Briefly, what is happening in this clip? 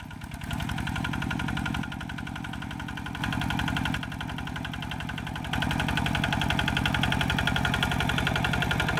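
Single-cylinder diesel engine of a Quick G3000 two-wheel hand tractor running steadily under load while tilling a wet rice paddy. Its loudness steps up and down abruptly several times and is loudest through the long middle stretch.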